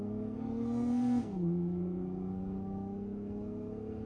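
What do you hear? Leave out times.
Volkswagen Golf R32's 3.2-litre VR6 engine heard from inside the cabin: a steady low drone.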